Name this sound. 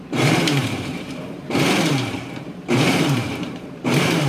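food processor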